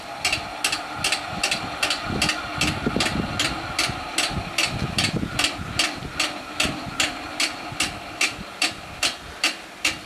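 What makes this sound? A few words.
level crossing bell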